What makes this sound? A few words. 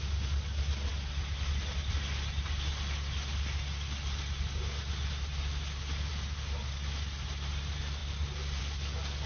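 sizzling steak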